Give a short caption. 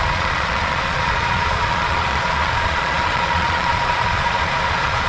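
Steady diesel engine sound from the LokSound sound decoders of HO scale model BNSF diesel locomotives running as a train, playing through their small onboard speakers, with a steady whine running through it.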